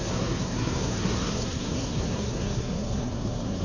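Automatic car wash spraying water and soap onto the car, heard from inside the cabin as a steady rushing noise.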